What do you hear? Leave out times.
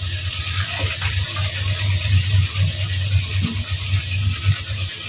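Sliced onions sizzling steadily in hot oil in a metal pot.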